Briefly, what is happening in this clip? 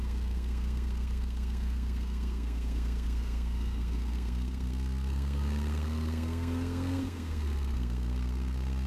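1964 Volkswagen Type 2 microbus's air-cooled flat-four engine pulling uphill, with road and wind noise.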